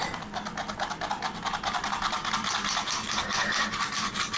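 Hand-operated stainless steel flour sifter being worked over a bowl: its wires scraping flour through the mesh in a rapid, even run of rasping clicks, several a second, getting louder in the second half.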